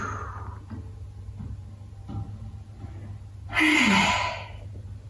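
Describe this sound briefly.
A woman breathing out audibly as she rests after a Pilates exercise.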